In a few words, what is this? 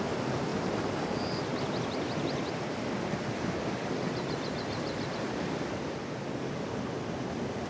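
stream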